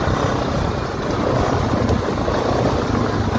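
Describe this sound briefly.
ATV engine running.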